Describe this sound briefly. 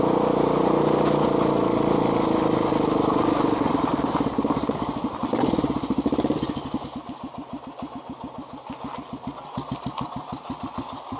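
1985 Honda XR350R's single-cylinder four-stroke engine, fitted with a loud exhaust pipe, running steadily as the bike is ridden. It fades gradually.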